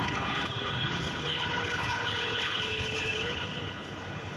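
Busy street traffic noise with several vehicle horns sounding together at different pitches, dying away about three and a half seconds in.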